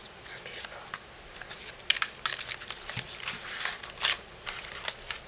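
A handmade paper mini album being handled and turned over by hand: irregular light clicks, taps and rustles of cardstock and paper embellishments, with the sharpest taps about two and four seconds in.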